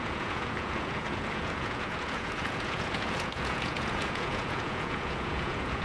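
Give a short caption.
Heavy monsoon rain falling steadily.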